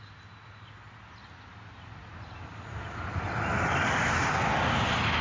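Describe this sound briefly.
Road vehicles passing by.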